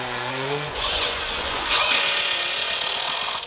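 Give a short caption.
A small motor-driven tool running in spells, noisy and mechanical.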